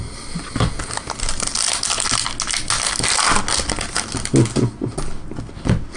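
Foil wrapper of a 2015-16 Upper Deck Full Force Hockey card pack crinkling and crackling as it is handled and torn open by hand, with two louder stretches about two and three and a half seconds in.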